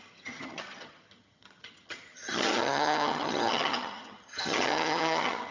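A power wrench runs in three bursts, starting about two and a half seconds in. The first is nearly two seconds long and the later two are shorter, each a whine that rises and then falls in pitch, as it spins out the long subframe bolts. A few light metal clanks come before the first burst.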